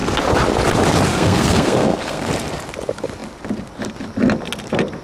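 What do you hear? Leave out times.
Handling noise: a winter jacket rubbing and rustling against the camera's microphone, with footsteps crunching in snow.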